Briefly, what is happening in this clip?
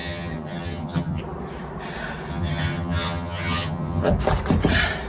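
A man exercising with dumbbells, breathing hard with gasps, over scattered thumps of feet and weights on a paved patio.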